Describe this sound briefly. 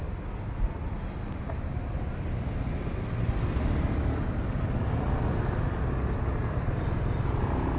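Steady low rumble of a Yamaha motor scooter being ridden through traffic, as heard from a camera on the rider.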